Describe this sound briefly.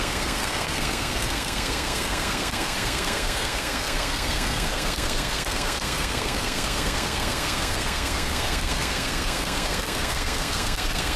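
Steady rain falling: an even hiss of rainfall with many small, scattered individual drop hits.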